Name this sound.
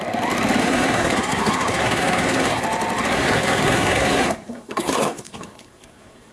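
sewing machine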